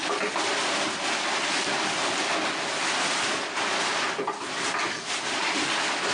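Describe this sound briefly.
Sheet material rustling and crinkling as it is handled and laid out on a workbench, a continuous run of crackles with a faint steady hum beneath.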